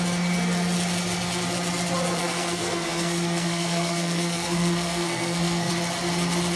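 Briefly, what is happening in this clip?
An electric motor of a workshop machine running steadily with a constant hum, dipping briefly a few times.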